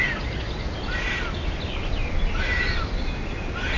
Recording of a Vulture's nest in La Fuentona, Soria, Spain. May 2013
Later in the recording a massive vulture takes off from the nest.
Castilla y León, España